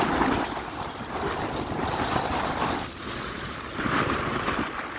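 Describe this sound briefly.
City traffic heard from a moving car.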